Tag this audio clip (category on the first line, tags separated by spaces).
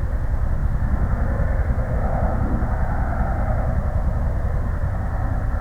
Soundscapes > Nature
meadow natural-soundscape nature raspberry-pi